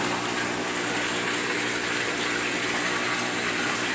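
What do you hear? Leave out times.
Steady rush of moving water with a constant low hum from a fish tank's pump, unchanging throughout, with a few faint clicks.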